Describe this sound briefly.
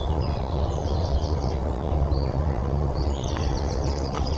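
Dawn chorus: many songbirds singing and calling at once, a dense run of short chirps and trills, over a low steady background rumble.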